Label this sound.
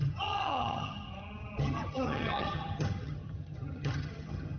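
football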